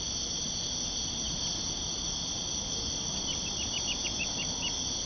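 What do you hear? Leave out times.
Steady, high-pitched trilling of night insects.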